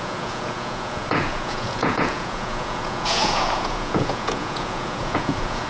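Hands pressing and working sealant tape around a roof fan-mounting flange and its screw heads: a few sharp taps and clicks, the loudest a single one about a second in and a quick pair just after, with a short rustle of tape about three seconds in.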